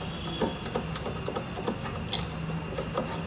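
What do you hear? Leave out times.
Irregular small clicks and rattles of wires and connectors being handled inside an amplifier chassis, over a steady low hum.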